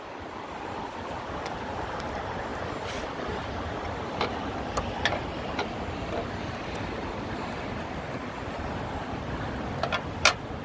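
Steady rumble of road traffic, with a few sharp clicks as the old hood strut's end clip is worked loose and the strut is handled, the loudest click near the end.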